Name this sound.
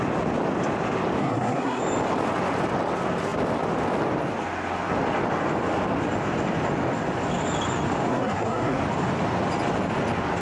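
train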